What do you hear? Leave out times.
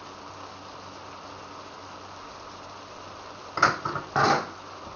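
Sauce of mushrooms and tomato paste simmering in a wok, a steady soft sizzle and bubbling.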